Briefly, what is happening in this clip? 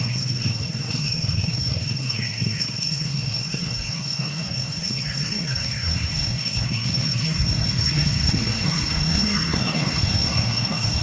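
Outdoor ambience: a steady low rumble under a constant high-pitched ringing.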